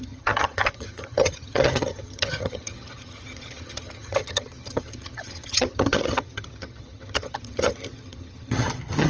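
Irregular clicks, knocks and rattles of a Sharp boombox's plastic cabinet being handled and its halves fitted back together, the loudest knock about one and a half seconds in.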